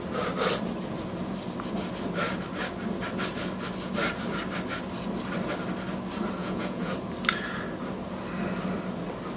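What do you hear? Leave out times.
Pencil sketching on watercolour paper: short, irregular scratching strokes of the lead across the paper.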